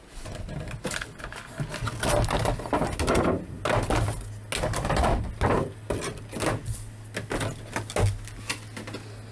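Clear plastic figure tray and cardboard box being handled: irregular clicks, taps and crinkles of the hard plastic as the tray is slid out of the box and set down.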